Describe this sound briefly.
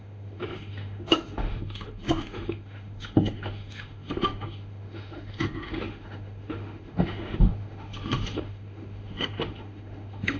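Close-up chewing and mouth sounds of someone eating fried lamb chop and salad, with irregular small clicks and scrapes of a fork against a plate.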